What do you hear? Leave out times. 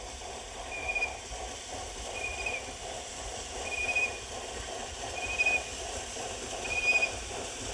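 Steam locomotive working slowly toward the listener, growing louder as it approaches.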